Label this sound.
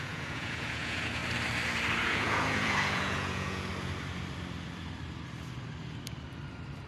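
motorbike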